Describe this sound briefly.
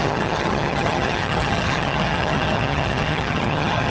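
Added city street ambience: a steady wash of traffic noise and crowd murmur.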